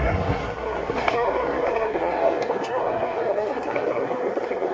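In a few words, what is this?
level crossing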